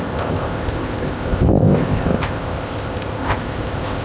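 Outdoor city ambience on a pedestrian walkway: a steady low rumble of distant traffic with scattered light footstep clicks. A short, louder sound comes just under two seconds in.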